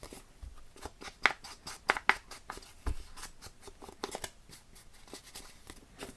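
Foam ink blending tool scrubbed back and forth along the edge of a sheet of paper to ink and distress it: a fast run of short, dry, scratchy swipes, with a few low knocks among them.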